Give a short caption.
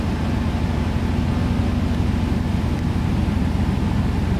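The pickup's 5.7-litre V8 idling steadily: a constant low rumble with an even hiss over it.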